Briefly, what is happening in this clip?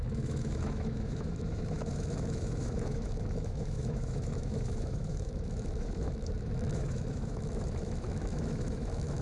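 Suzuki DR650's single-cylinder four-stroke engine running steadily under way on a dirt track, with wind and tyre noise over the bike-mounted camera's microphone.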